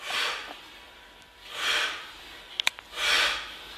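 A man breathing out hard three times, about one and a half seconds apart, once with each repetition of a cable leg exercise, with a few short sharp clicks in between.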